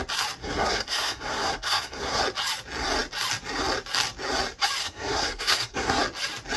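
A round file rasping by hand across the cutters of a chainsaw chain in quick, even strokes, roughly three a second, stopping just before the end: a chain being sharpened.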